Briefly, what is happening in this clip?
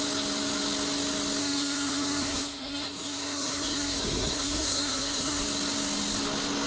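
Pressure washer running steadily, its motor holding one constant hum under the hiss of the water jet blasting dirt off concrete paving slabs.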